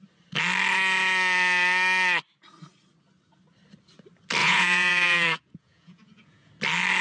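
A sheep bleating loudly three times: a long call of about two seconds, a shorter one of about a second, then another long call near the end.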